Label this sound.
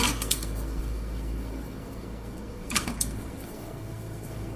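steel bowl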